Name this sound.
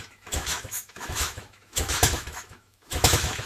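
motorcycle kickstart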